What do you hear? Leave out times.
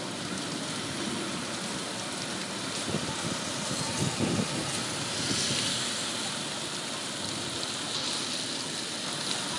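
Heavy rain pouring onto a road and puddled concrete, a steady hiss that swells a couple of times.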